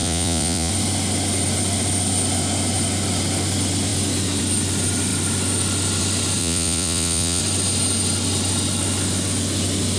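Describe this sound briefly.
Cabin drone of a propeller-driven light aircraft in cruise: the engine and propeller run steadily at a constant loud level, with a deep, even hum.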